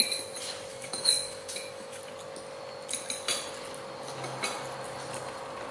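Several light clinks and taps of tableware on plates, mostly in the first couple of seconds and twice more about three seconds in, over a faint steady hum.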